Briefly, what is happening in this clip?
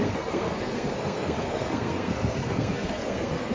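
Sea surf washing onto a sandy shore: a steady, even hiss of breaking waves.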